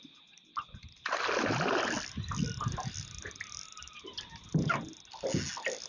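Water splashing as a hooked trout is played on a spinning rod beside an aluminium boat, with scattered knocks and one sharp knock about five seconds in.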